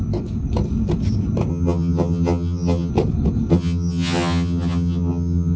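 Scissors cutting through pattern paper, one crisp snip about every third of a second, over a low steady hum. About two-thirds of the way through, a brief louder rustle of the paper being handled.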